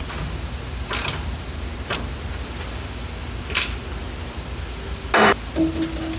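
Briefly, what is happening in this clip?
Hand tools clicking and knocking against a semi truck's drive axle, in scattered sharp metal taps.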